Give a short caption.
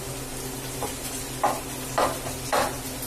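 Kitchen knife clicking irregularly against a plastic chopping board as green chillies are slit lengthwise, over a steady low sizzle of onions frying in a pan.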